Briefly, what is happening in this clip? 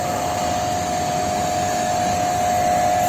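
Electric pressure washer running steadily, its water jet hissing as it sprays onto an air conditioner's condenser coil fins, with one steady tone that holds at constant pitch.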